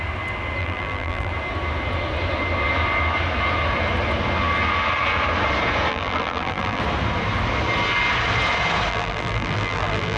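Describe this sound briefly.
Luxair Boeing 737's twin jet engines running loud as the airliner rolls along the runway past and away, a steady high whine over a deep rumble.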